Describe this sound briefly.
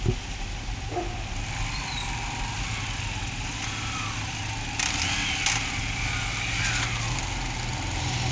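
Street traffic ambience: a steady low rumble.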